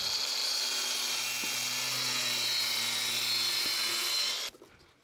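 Cordless angle grinder running steadily with its disc cutting into a cardboard parcel and its plastic strapping; it cuts off just before four and a half seconds in. Quiet rustling and ticks of cardboard follow as the box flaps are pulled open.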